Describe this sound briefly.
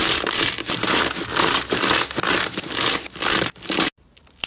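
Hands squeezing and kneading white fluffy slime with dense, fast crackling.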